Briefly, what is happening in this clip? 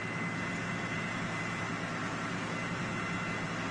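Truck-mounted hydraulic crane's engine running steadily while the crane hoists a precast concrete section.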